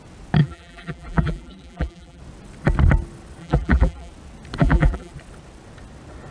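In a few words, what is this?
knocks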